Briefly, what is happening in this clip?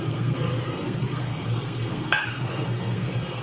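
Metal spoon clinking and scraping against a steel kadhai of sauce on a gas stove.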